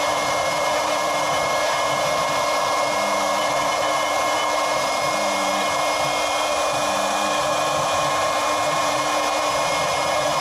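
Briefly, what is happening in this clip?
A CNC machine's router spindle running at high speed as it carves a wooden board, a loud, steady whine and rush of noise. Fainter low tones come and go underneath.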